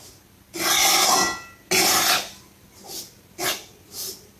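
Spatula scraping and stirring semolina as it roasts in vegetable ghee in a heavy kadhai: a run of short scraping strokes, the first two longer and louder, then shorter, fainter ones about every half second.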